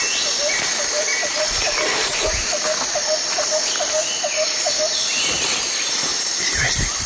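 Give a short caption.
Forest ambience.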